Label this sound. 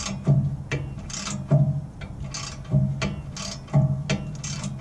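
ratchet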